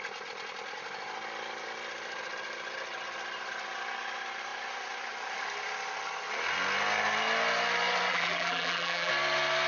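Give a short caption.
Tiller outboard motor on a Lund SSV 16 aluminium boat. After a couple of sharp knocks it runs at a steady, pulsing idle.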